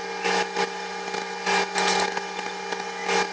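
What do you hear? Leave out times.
A pen and a plastic set-square being worked over a journal page: scattered light taps, scrapes and pen scratches.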